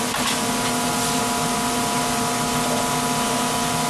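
A keyboard key is pressed, two short clicks about half a second in, followed by a steady hum of several constant tones from the running PC and CRT monitor as a DOS program loads.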